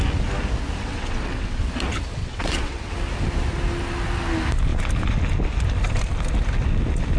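Wind buffeting the microphone over the rolling noise of a mountain bike coasting down a paved road. About five seconds in it changes to the louder rattle and crunch of the bike on a gravel singletrack, with many small ticks and clicks.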